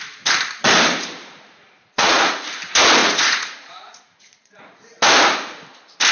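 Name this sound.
rifle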